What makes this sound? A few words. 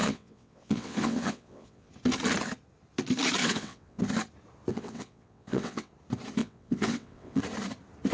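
snow shovel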